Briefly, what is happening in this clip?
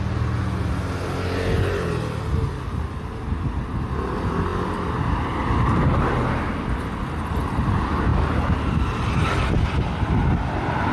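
Road traffic: cars pass close by one after another, each swelling and fading.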